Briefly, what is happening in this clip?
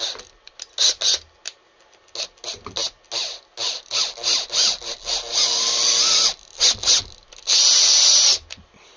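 Handheld power drill boring into a lathe's metal tailstock casting: a few light clicks.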